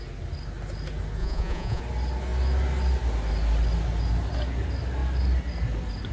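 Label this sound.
cricket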